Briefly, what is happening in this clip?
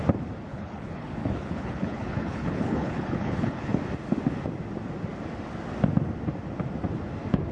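Distant aerial fireworks shells bursting in quick succession: a continuous low rumble of overlapping booms.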